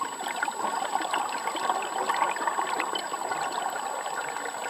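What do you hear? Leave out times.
Scuba diver's regulator breathing underwater.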